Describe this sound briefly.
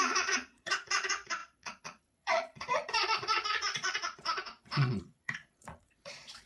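A baby laughing hard in repeated peals with short pauses, over a thin stream of water pouring into a bathtub.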